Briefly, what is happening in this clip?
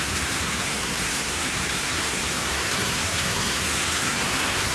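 Steady patter and sloshing of shallow muddy water, with many small splashes and clicks as hands grope through the mud, over a faint steady low hum.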